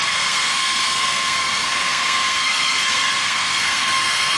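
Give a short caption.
B-52H Stratofortress's eight TF33 turbofan engines running at taxi power as the bomber rolls past.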